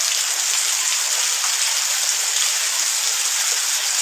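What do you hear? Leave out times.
Heavy rain pouring down on trees and foliage, a steady dense hiss.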